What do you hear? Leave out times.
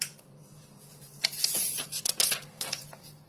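Pages of a paper booklet being turned by hand.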